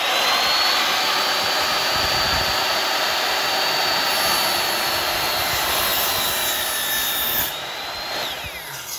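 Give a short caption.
Electric miter saw starting with a high whine and cutting wood.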